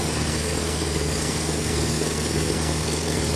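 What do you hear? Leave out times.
Band sawmill machinery running idle, with no log in the cut: a steady, loud drone with a low hum.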